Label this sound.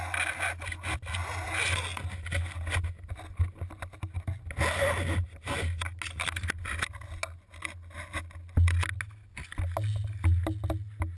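water splashing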